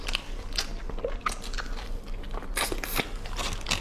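Close-up eating sounds of roast chicken: chewing and biting with sharp wet clicks and crunches at irregular intervals. Near the end the aluminium foil under the chicken crinkles as the bird is pulled apart.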